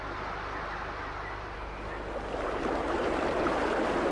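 Rushing water of a rocky mountain river running over boulders: a steady noise that swells louder about halfway through.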